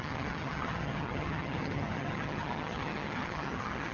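Steady road traffic: cars and vans passing on a wide multi-lane road close by, an even rush of tyres and engines with no single vehicle standing out.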